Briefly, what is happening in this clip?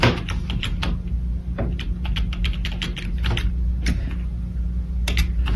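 Keys of a Logitech computer keyboard pressed by hand.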